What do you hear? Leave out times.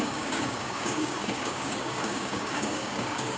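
Heidelberg sheet-fed offset printing press running, a steady dense mechanical clatter from its rollers and sheet-handling gear.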